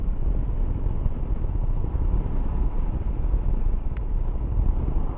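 Shineray SHI 175 motorcycle's single-cylinder engine running steadily while being ridden, under a steady low rumble.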